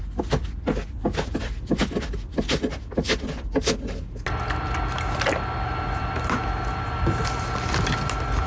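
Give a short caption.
Kitchen knife slicing bell pepper and onion on a plastic cutting board.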